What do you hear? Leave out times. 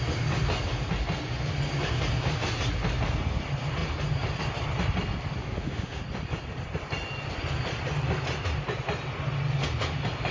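Container wagons of a long freight train rolling past at close range, a steady rumble with wheels clacking over rail joints.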